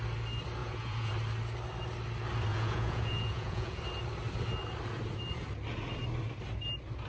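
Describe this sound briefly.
Heavy diesel earthmoving machinery running steadily.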